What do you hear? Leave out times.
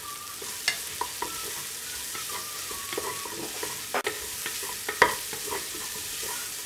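Chopped onions sizzling in hot oil in an aluminium pressure cooker while a wooden spatula stirs them, scraping and knocking against the pot.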